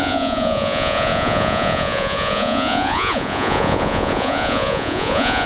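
GEPRC Mark 5 FPV quadcopter's brushless motors and propellers whining, the pitch rising and falling with the throttle. There is a sharp climb in pitch about three seconds in, then a quick drop.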